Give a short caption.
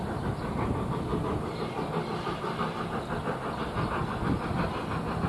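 A steam-hauled train approaching, not yet close.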